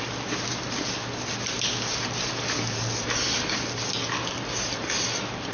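Small eating sounds: soft scattered clicks of fingers picking crumbs off a wooden tray and the brief rustle of a paper tissue wiped across the mouth, over a steady low hum.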